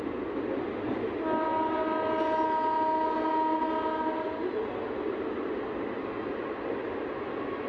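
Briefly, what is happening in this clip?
Rumble and rattle of a DMU train running, heard from its open coach door, with the coaches of an express running alongside on the next track.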